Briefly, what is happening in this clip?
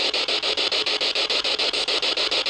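A steady, loud hiss of static with a fine rapid flutter to it, dipping briefly now and then.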